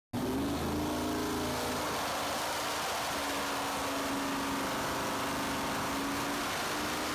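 Chevrolet ZZ454 big-block V8 crate engine, naturally aspirated with a four-barrel carburettor and an Extreme Marine camshaft, running loud on an engine dynamometer. It cuts in suddenly a moment in and holds steady.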